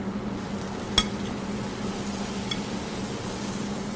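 White beans and diced onion, carrot and celery sizzling gently in a stainless sauté pan on a gas burner while being stirred, over a steady low hum. A sharp metal clink of the utensil against the pan comes about a second in, and a lighter tick near the end.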